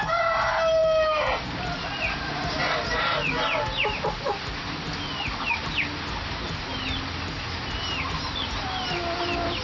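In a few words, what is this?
rooster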